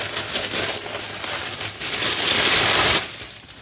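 Tissue paper rustling and crinkling as it is pulled off a wrapped paper kit. It is loudest a couple of seconds in and dies away just after three seconds.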